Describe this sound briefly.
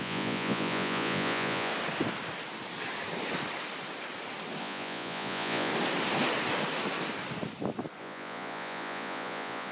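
Small waves washing up onto a sandy beach, the surf rising and falling in slow swells, with wind buffeting the microphone.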